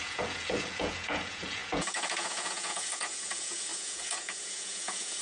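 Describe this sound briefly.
A wooden spoon stirring and mashing mackerel in tomato sauce in a non-stick pot, knocking and scraping against the pan as the food sizzles.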